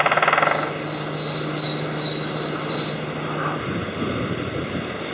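A woodpecker drumming: a fast, even roll of taps on wood lasting about a second at the start. Then come high, thin whistled bird notes for a couple of seconds, over a low steady hum that stops a little after halfway.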